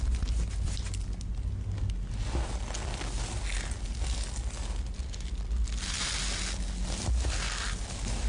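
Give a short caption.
Hands squeezing, crumbling and tearing apart clumps of grated soap shavings: a dry crunching and crinkling that comes in repeated waves.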